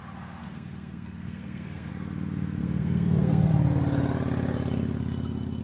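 A motor vehicle driving past the parked car: its engine and tyre noise swell to a peak a little past the middle, then fade as the pitch drops.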